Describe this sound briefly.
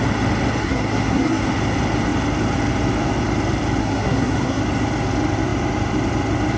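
Diesel engines of a combine harvester and tractor running steadily in the field, a continuous low mechanical hum with no breaks.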